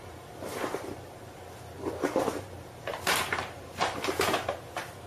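Irregular clatter: several short clusters of knocks and rattles, the loudest in the second half.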